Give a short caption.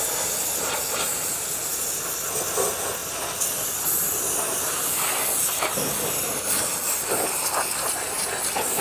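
Water jet from a Simpson 3000 PSI gas pressure washer spraying on a rusty steel truck frame, making a steady, loud hiss. This is plain water with no sand yet, on a first pass to blast off dirt and loose debris.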